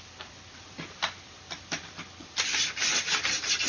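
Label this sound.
pen on paper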